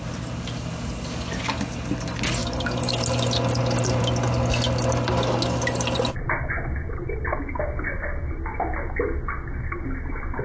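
Aquarium water dripping and splashing, with many small ticks over a steady low hum. About six seconds in the sound turns muffled as the footage goes to slow motion, leaving duller splashes and ticks of cichlids feeding at the water surface.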